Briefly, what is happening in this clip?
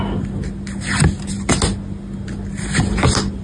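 Pokémon trading cards being slid one at a time off a hand-held stack.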